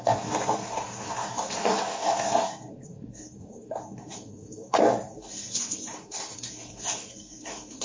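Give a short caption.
Cardboard retail box and its insert being opened and handled.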